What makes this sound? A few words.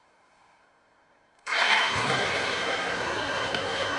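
motorcycle engine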